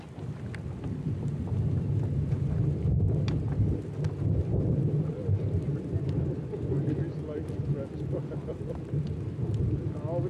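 Thunder rumbling through steady rain, with louder rolls about two and a half and four and a half seconds in. Scattered sharp raindrop ticks sit on top.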